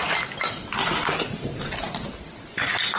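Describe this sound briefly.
Footsteps crunching and clinking over a floor littered with broken debris, in an irregular walking rhythm.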